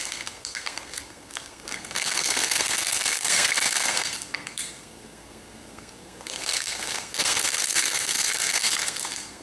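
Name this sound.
plastic packet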